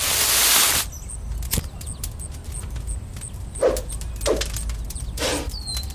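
Handling noises while working: a rustling swish, a sharp click about one and a half seconds in, then three short dull knocks about a second apart.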